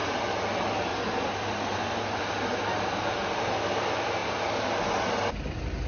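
Hand-held hair dryer blowing steadily, cutting off abruptly about a second before the end, where a low rumble takes over.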